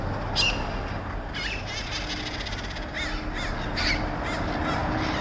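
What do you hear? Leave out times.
A flock of parrots squawking, many birds calling over one another in clusters with thinner stretches between, over a steady low background rumble.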